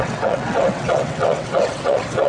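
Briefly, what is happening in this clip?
A steady rhythmic sound from a running model railroad layout.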